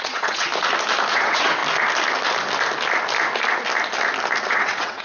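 Audience applauding, starting suddenly and dying down to scattered claps at the end.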